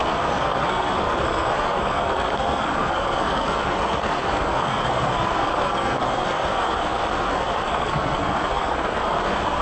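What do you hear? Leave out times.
Model trains running on the layout's track close by, a steady noise of wheels and motors.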